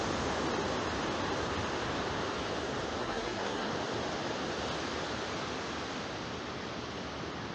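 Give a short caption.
Sea surf.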